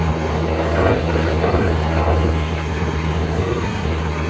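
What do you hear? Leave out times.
Firefighting aircraft's engine droning steadily overhead, with a constant low hum.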